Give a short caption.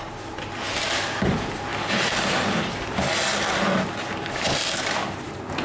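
Metal wire whisk working thick cream cheese and quark in a plastic bowl: uneven scraping, squishing strokes, with a few sharp clicks of the wires against the bowl.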